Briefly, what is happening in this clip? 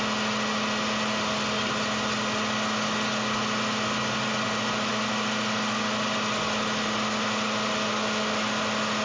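Diesel engine of heavy road-paving equipment running steadily at a constant speed, with a steady hum.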